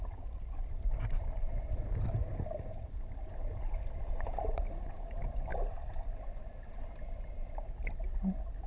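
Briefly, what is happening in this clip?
Muffled water noise heard underwater: a steady low rumble with scattered faint clicks and ticks.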